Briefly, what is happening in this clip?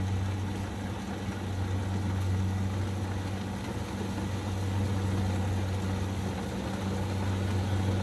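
Kubota DC70 Plus combine harvester's diesel engine running steadily under load with a strong low hum, as the machine cuts and threshes flattened (lodged) rice.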